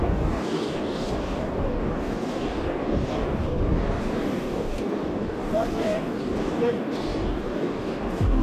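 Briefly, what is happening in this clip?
Steady rush of a shallow river, with wind buffeting the microphone in low gusts.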